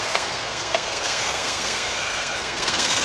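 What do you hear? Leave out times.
Freight wagons rolling steadily past on the rails, a continuous noisy rumble of wheels on track.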